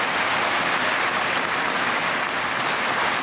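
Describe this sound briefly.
A large congregation applauding, a steady wash of clapping that holds throughout.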